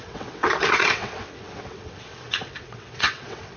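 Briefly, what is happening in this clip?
Clicks and clacks of an APS Stechkin airsoft pistol being handled.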